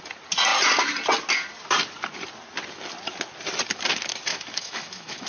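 Irregular metallic clinks and knocks, with a dense, louder cluster between about a half and one and a half seconds in, then sparser taps.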